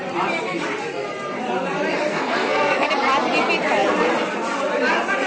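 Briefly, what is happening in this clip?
Many people chattering at once in a crowded dining hall, with no single clear voice.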